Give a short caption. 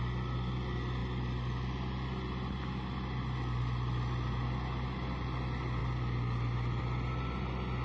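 Kubota M6040 SU tractor's diesel engine running steadily under load while working a flooded rice paddy.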